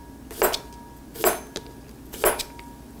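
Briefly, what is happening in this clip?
Kitchen knife slicing a Japanese cucumber into thin rounds on a cutting board.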